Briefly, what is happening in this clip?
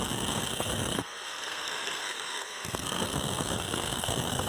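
Grinder's abrasive cutting disc grinding through the copper shell of a refrigerator filter drier.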